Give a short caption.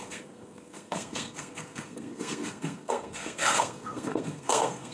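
Soft, scattered knocks, clicks and rustles of fried pakoras and a stainless steel bowl being handled over a plate. A faint steady hum sits underneath.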